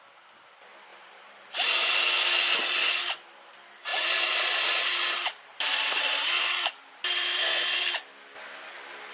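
Cordless drill boring holes into a wooden backing board, in four runs of about one to one and a half seconds each with short pauses between. The motor's pitch sags and recovers within each run as the bit bites into the wood.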